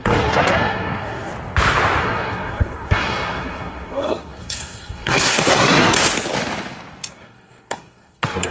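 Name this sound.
shotgun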